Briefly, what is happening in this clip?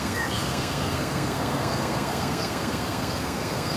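Outdoor nature ambience.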